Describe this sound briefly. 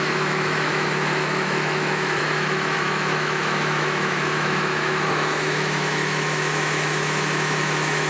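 A C.B. Hay bean harvester threshing black-eyed beans behind a tractor: a steady, loud mechanical din with a low engine hum under a dense rushing hiss of the threshing and cleaning works.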